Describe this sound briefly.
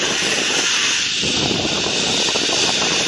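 Zipline trolley pulleys running fast along a steel cable, a steady loud rushing whir, mixed with wind buffeting the microphone at speed.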